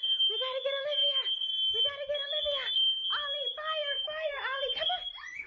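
Household smoke alarm sounding a shrill, steady high tone, with a raised high-pitched voice calling out over it in several long, drawn-out cries about a second apart.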